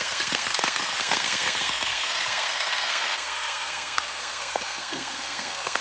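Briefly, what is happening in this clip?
Battery-powered electric olive harvester running in an olive tree, its motor going steadily while the beating head clatters through the branches, with a constant patter of small clicks.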